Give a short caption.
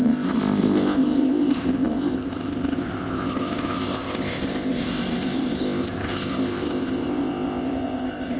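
Dirt bike engine heard from the rider's seat as it is ridden along a rocky trail.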